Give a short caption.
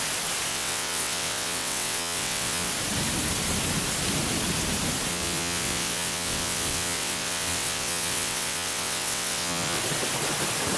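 Steady heavy rain hissing, with thunder rolling in three long, low rumbles that swell and fade.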